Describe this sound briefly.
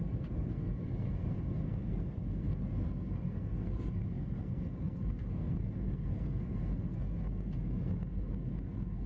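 Cabin noise of an Airbus A320 airliner in flight, heard from a seat behind the wing: a loud, steady rumble of the jet engines and airflow. A faint whine rides on top and slowly drops a little in pitch while the aircraft descends towards landing.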